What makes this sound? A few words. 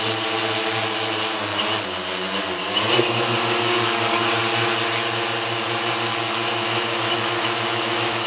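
drone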